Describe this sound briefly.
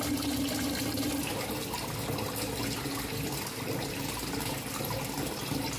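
Tap water pouring into a steel pot standing in a stainless-steel sink, splashing as the pot fills.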